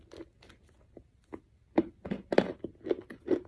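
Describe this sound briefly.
White calaba (edible clay) being bitten and chewed, a run of crisp crunches.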